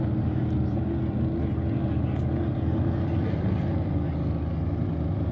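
Racing powerboat engine running flat out across the water: a loud, steady drone with a strong low hum.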